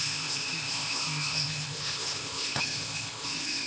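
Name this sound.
angle grinder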